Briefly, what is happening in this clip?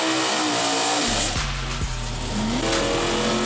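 C4 Corvette drag car doing a burnout: its V8 held at high revs, pitch rising and falling, with the rear tyres spinning and squealing.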